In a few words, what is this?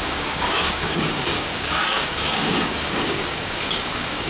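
computer mouse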